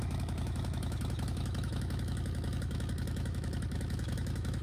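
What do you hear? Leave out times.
Harley-Davidson Breakout's Milwaukee-Eight 114 V-twin idling in neutral through aftermarket swept dual exhaust pipes, a steady deep rumble.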